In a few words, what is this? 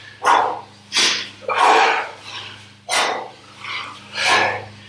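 breathing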